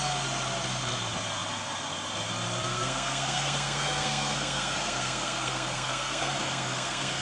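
Kubota M6040SU tractor's diesel engine running steadily while pulling a plough through mud, with a brief dip in engine note about one and a half seconds in.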